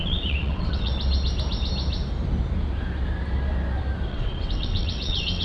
Shuishang Ln., Puli Township - Bird sounds
Bird sounds, Crowing sounds, Morning road in the mountains